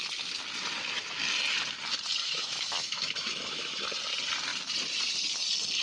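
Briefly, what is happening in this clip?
Water from a pump-fed irrigation hose gushing steadily onto the soil and splashing into a muddy puddle as it pools.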